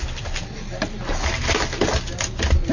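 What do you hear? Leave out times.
Foil-wrapped Bowman trading card packs crinkling and rustling as they are handled and lifted out of a cardboard box, with irregular crackles and soft knocks, over a low steady hum.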